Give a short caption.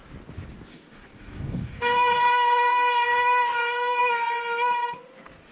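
Disc brake on a Specialized Turbo Levo e-mountain bike squealing under braking.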